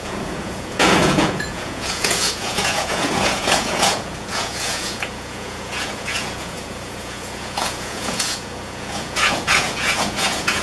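Wooden spoon stirring flour into a thick cookie dough in a mixing bowl: irregular scraping and knocking against the bowl. About a second in there is one louder knock.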